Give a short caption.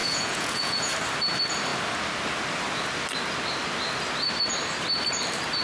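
Outdoor ambience with a small bird chirping over and over, short high notes in little runs.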